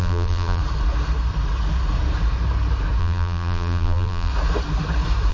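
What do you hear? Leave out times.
Steady wind and water noise aboard a sailboat under way: a low rumble of wind on the microphone over water rushing along the hull.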